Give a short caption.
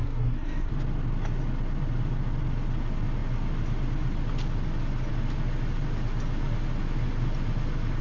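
Car engine idling steadily, a constant low hum, with a few faint clicks and rustles on top.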